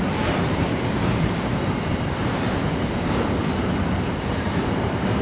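Empty grain hopper wagons rolling past, a steady loud noise of steel wheels on rail with faint wheel squeal at times.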